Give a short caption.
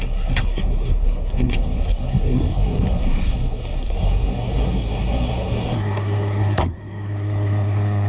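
The 4x4 camper van's engine and rough dirt-road rumble as it crawls along.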